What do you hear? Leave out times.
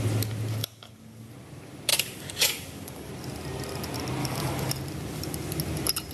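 Light metallic clinks and taps as the side cover of an inline PE diesel injection pump is unfastened and lifted off.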